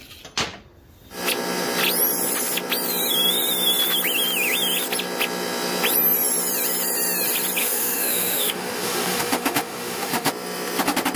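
Right-angle die grinder with a cut-off wheel running with a steady whine and squealing in two long passes as it cuts into the old differential carrier bearing's inner race. Near the end comes a quick run of hammer blows on a chisel to crack the cut race so the bearing releases.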